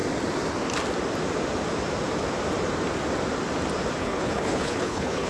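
Seti River rushing steadily through its gorge, a constant roar of fast water; the river is running high.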